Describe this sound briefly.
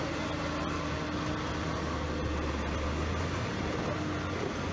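Off-road SUV's engine running steadily as it drives through muddy ruts.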